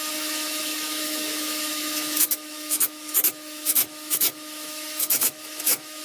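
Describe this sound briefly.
A steady electric hum runs throughout while a steel truck wheel is hung on its hub and the lug nuts are threaded on by hand.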